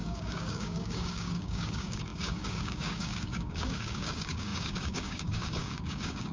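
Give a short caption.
Disposable plastic gloves and a dried seaweed sheet crinkling and rustling as a gimbap is rolled by hand, a steady run of small crackles.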